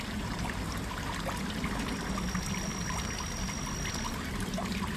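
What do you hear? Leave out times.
Small garden waterfall, a thin stream of water trickling and splashing steadily into a pond.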